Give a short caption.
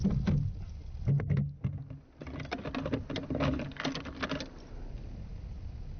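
Knocks, clicks and rattles of fishing gear being handled aboard a fishing kayak, rod and reel knocking against the hull and fittings, over a steady low rumble.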